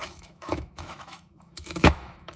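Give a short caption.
Kitchen food-prep clatter as vegetables are cut and handled.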